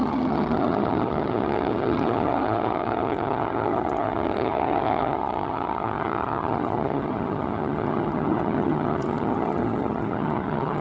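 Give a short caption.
Lockheed Martin F-35B Lightning in short take-off and vertical landing (hover) mode, its F135 engine and lift fan running with a loud, steady jet noise. The noise rises and eases a little as the jet turns in the hover and moves off.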